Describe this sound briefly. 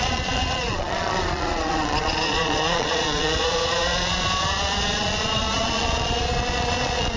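Racing kart's two-stroke engine at full race pace, heard from onboard the kart.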